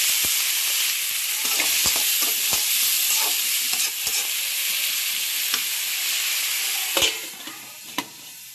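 Vegetables sizzling and hissing in an aluminium pan just after a little water is poured into the hot oil, with a metal spatula clicking and scraping against the pan as it stirs. Near the end a metal lid clanks onto the pan twice and the sizzle drops to a faint hiss.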